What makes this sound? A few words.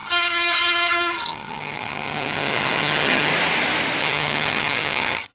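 train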